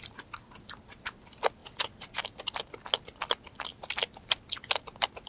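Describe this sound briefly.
Close-miked chewing of a macaron: a dense stream of quick, crisp crunches and moist mouth clicks as the shell and filling are bitten and chewed, sped up to double speed.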